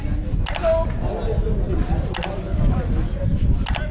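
Camera shutter firing three times, each a quick double click, about a second and a half apart, over faint background voices.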